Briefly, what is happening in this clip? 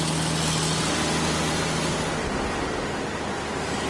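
Large truck engine running while driving: a steady, even drone.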